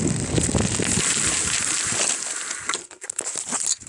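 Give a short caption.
Bicycle riding down a gravel track.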